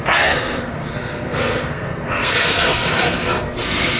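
A person slurping hot ramen noodles from chopsticks in several short noisy pulls, with breaths in between.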